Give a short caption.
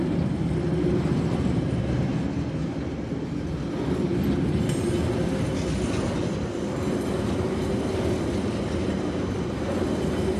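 Freight train wagons rolling past at close range: a steady rumble of steel wheels on rail.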